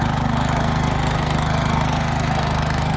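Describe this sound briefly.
Husqvarna zero-turn mower's engine running steadily.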